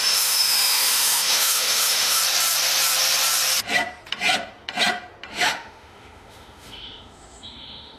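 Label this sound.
angle grinder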